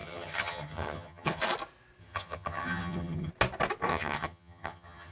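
Plastic case of a Tandy 102 portable computer being handled and pried open: rubbing and scraping, then a few sharp plastic clicks, the loudest about three and a half seconds in.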